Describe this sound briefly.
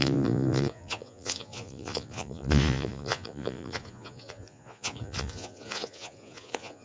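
Raw basmati rice being chewed: many sharp, crisp crunches in quick, uneven succession.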